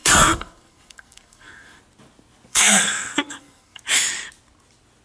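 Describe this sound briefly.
Pillows whacking.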